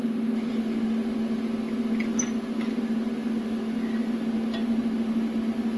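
A steady hum runs throughout, with a few faint metallic clicks as a clamp is tightened on a metal slotting jig.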